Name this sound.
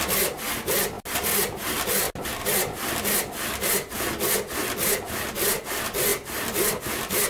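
hand saw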